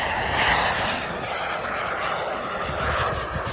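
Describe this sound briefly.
Behotec 220 model jet turbine in a Tomahawk Futura RC jet flying past.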